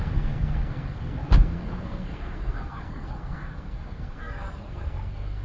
隆山路, 三芝區茂長里 - Walking through the traditional fair parade
Walking through the traditional fair parade, Traffic Sound
Binaural recordings, Sony PCM D50